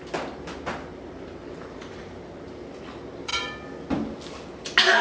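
A woman gulping carbonated seltzer water from a plastic bottle, with a couple of swallows, a dull knock as the bottle goes down on the table, then a loud, rough cough about four and a half seconds in after chugging the fizzy water.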